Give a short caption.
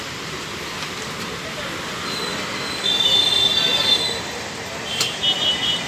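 Busy street ambience: steady traffic noise with people's voices in the background.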